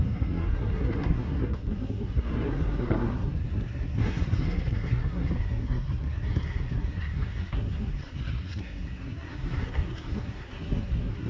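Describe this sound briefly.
Wind rushing over the microphone of a camera on a mountain bike riding down a dirt trail, mixed with the tyres rolling on dirt and the bike rattling, with short knocks scattered throughout.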